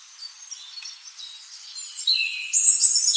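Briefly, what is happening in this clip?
Songbirds singing.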